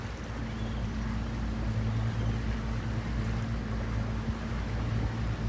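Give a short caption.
Boat engine running at a steady speed, a low hum under a steady rush of wind and water noise.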